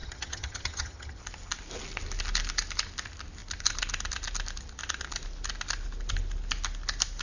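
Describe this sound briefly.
Plastic cling film crinkling and rustling under gloved fingers and a tissue.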